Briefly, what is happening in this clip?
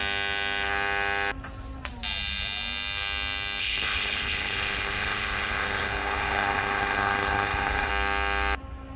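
AC TIG welding arc on aluminium, a loud steady buzz.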